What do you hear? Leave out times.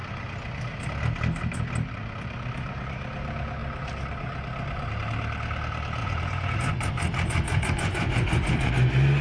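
Minibus engine running and revving.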